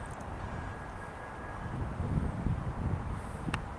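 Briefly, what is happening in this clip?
Low outdoor rumble with several gusts of wind buffeting the camera microphone.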